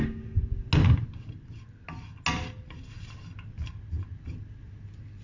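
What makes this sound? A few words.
frying pan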